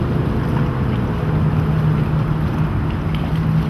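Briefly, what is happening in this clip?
Johnson 150 HP Ocean Runner V6 two-stroke outboard running at speed, a steady multi-tone drone up close.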